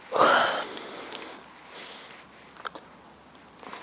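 A person's breathy exhale, like a sigh, fading over about a second, then a few faint small clicks near the end.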